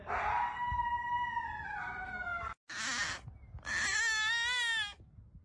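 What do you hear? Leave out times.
A husky howling and whining in rising and falling glides.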